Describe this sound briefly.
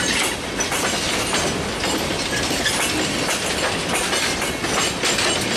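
Freight train of boxcars and tank cars rolling past close by: a steady rumble and clatter of steel wheels on the rails, with brief high wheel squeals now and then.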